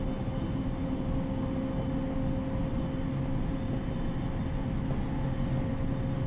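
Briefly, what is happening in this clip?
Interior running sound of a JR East 701 series electric multiple unit with renewed VVVF traction equipment, heard inside a motor car: a steady rumble of wheels on rail with a constant hum of several held tones. The pitch neither rises nor falls, so the train is cruising at steady speed.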